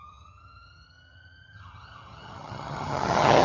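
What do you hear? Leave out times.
A siren wailing, its pitch slowly rising and falling, growing louder as it approaches.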